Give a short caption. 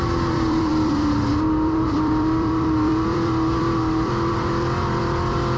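Semi-late model dirt race car's V8 engine running at racing speed.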